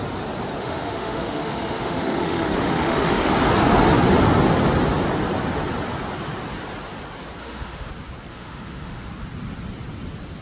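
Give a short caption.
Ocean surf.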